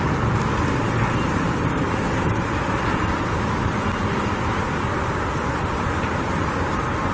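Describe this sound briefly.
Steady low outdoor rumble, slowly easing off.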